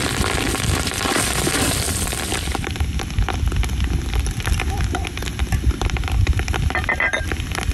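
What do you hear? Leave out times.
Wild mushrooms and walnuts frying in a large aluminium pot, sizzling and crackling while a wooden spoon stirs and scrapes through them.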